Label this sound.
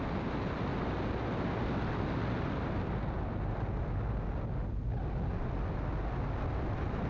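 wind noise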